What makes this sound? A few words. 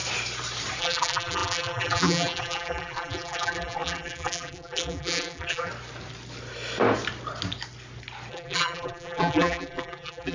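tableware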